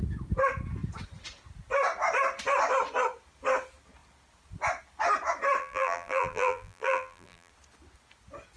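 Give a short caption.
A small dog yapping in quick runs of short, high-pitched barks, several barks close together in each run, four runs with pauses between.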